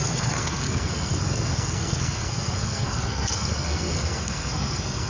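Steady outdoor ambience: a low rumble with a thin, high steady whine over it, and a single sharp click about three and a half seconds in.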